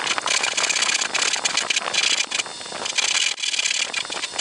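A backsaw cutting dovetail tails by hand in two softwood boards clamped together, with steady back-and-forth rasping strokes.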